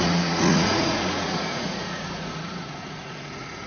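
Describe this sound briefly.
Several sharp clicks.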